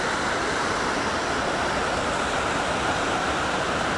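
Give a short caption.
Fast, high creek water rushing down a natural rock waterslide and falls: a steady rush of white water that doesn't let up.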